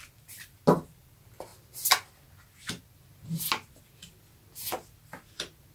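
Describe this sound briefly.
Tarot cards handled on a cloth-covered table.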